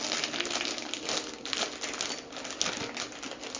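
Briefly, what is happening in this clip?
Crinkly packaging rustling and crackling irregularly as hands work at a package from Amazon, struggling to get it open.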